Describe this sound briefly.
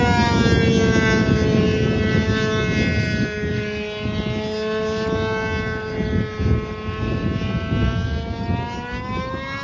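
Motor and propeller of a radio-controlled GeeBee profile 3D model plane droning overhead in flight, one continuous note whose pitch slowly swings up and down as it flies.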